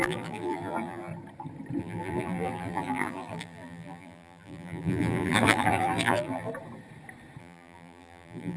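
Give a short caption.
Scuba regulator breathing underwater.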